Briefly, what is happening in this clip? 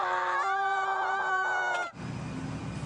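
A person screaming.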